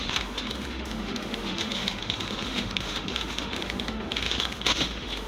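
Plastic courier mailer bag crinkling and rustling as hands pull it open and reach inside, a dense run of crackles with a sharper one about four and a half seconds in.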